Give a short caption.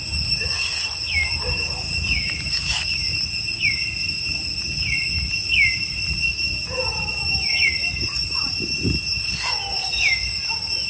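Forest ambience: a steady high-pitched drone of insects.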